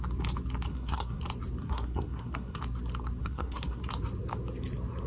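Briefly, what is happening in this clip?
A domestic cat eating from a wooden dish: a fast, irregular run of small chewing and clicking sounds as it clears the last of its food.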